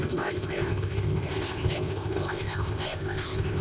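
Small underbone motorbike engine idling steadily close by, with people talking in the background.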